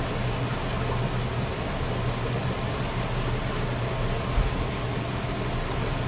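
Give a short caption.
Whirlpool bathtub's jets running: a steady motor hum with water churning in the filled tub.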